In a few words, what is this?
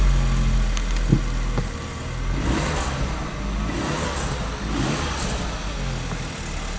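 car engine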